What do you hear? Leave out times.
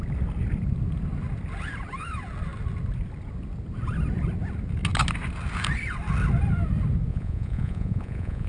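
Wind buffeting the microphone in low, swelling and fading gusts, with water splashing against a fishing kayak's hull as it moves through choppy sea.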